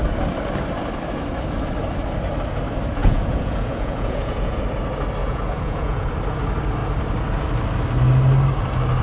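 A vehicle engine running steadily under a rumbling outdoor background, with a single sharp knock about two and a half seconds in. The low engine note grows louder about seven and a half seconds in.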